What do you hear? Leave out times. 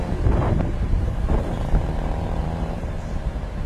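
Small gas engine of a stand-up scooter running under way, its pitch rising and falling with the throttle, over a steady low rumble. Brief gusts of wind noise hit the microphone several times.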